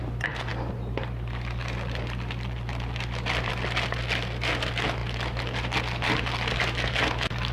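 Metal rolling pin pushed back and forth over dough sandwiched between sheets of baking paper: a continuous rustle and crinkle of the paper with scattered light clicks, rolling the dough out thin.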